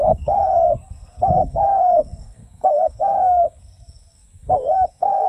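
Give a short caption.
Spotted dove cooing.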